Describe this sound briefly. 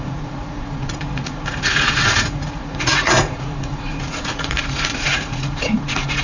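A metal spoon clinking and scraping against a ceramic bowl in a quick run of light clicks as chopped boiled egg is mashed and mixed with mayonnaise. Later come a few soft rustles and one sharp click.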